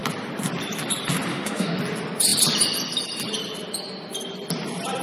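Basketball sneakers squeaking on a hardwood gym floor during play: a few short high squeaks, the busiest cluster about two and a half seconds in, over the hum of the gym and scattered light knocks.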